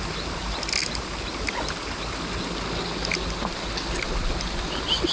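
River water running steadily, with a few short, faint crackling bursts over it.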